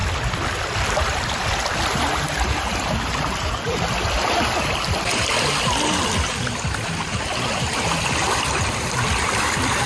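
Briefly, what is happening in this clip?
Gentle lake water lapping in small waves: a steady, even wash with a low rumble beneath it.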